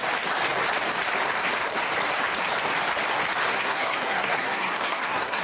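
Studio audience applauding, many people clapping at a steady level.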